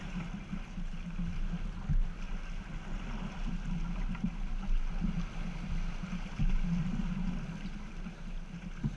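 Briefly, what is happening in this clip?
Water rushing along the hull and wind over a Half Ton racing yacht sailing heeled through chop, a steady noisy rush with a few louder bumps along the way.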